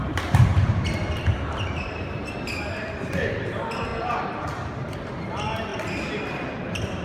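Badminton play in a reverberant sports hall: sharp racket strikes on the shuttlecock and low footfall thuds in the first second, then scattered sharp hits through the rest, with voices in the hall.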